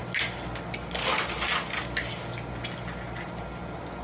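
Boiled crawfish being snapped and peeled by hand: a sharp crack about a third of a second in, then about a second of crackling and a few small clicks of shell. A steady low hum runs underneath.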